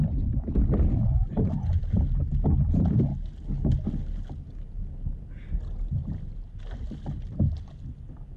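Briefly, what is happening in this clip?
Wind buffeting the microphone and water slapping around a kayak, with scattered knocks and splashes from a hooked redfish being fought on the rod.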